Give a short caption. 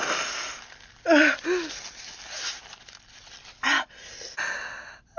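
A woman gasping and sighing in pain from the burn of an extremely hot chip.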